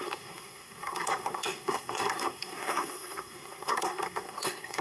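Archimedes Model D mechanical calculator's crank being turned by hand, its stepped drums and gearing giving an irregular run of light metallic clicks that starts about a second in, the sharpest near four and four-and-a-half seconds.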